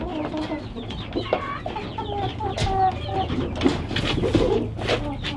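Several chickens clucking in short, repeated calls over a steady low hum.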